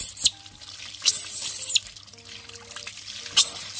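Water from a garden hose gushing over a baby monkey and splashing onto a wet concrete floor, in three loud bursts of spray about a second and a half apart.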